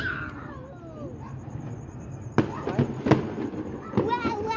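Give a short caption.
Aerial fireworks bursting: a string of sharp bangs and pops.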